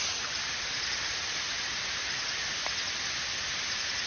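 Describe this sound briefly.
Steady rushing noise of flowing water, like a forest stream or a distant waterfall, even throughout.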